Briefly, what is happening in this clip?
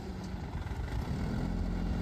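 2006 Mack CV713 Granite rear-load garbage truck's diesel engine running, its speed stepping up and down.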